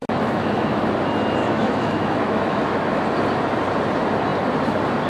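Loud, steady din of a railway station train hall, with trains at the platforms, starting abruptly about a quarter second in. A faint high whine sounds through the first couple of seconds.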